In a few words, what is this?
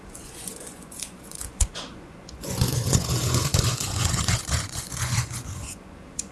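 microphone rubbing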